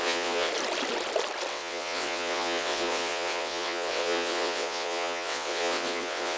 river Drava, Loka - legs and river, close-up flux